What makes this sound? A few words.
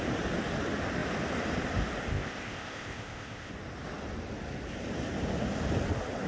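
ocean surf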